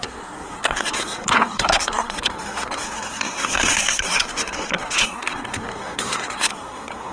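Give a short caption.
Vintage Bar-Let three-bank portable typewriter being typed on: irregular runs of sharp clacks as the typebars strike the paper on the platen, with short pauses between runs.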